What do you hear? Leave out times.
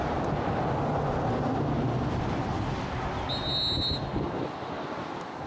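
Outdoor lacrosse field ambience: wind on the microphone and spectators' voices.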